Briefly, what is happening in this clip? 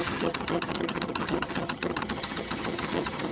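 Half-inch air-operated double diaphragm pump running with a rapid clatter as its ball valves seat, the sign of water hammer in the suction line.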